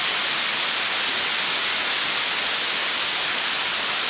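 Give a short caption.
Steady, even rushing hiss with no change in level and no distinct events, strongest in the upper middle range, like outdoor water or wind noise.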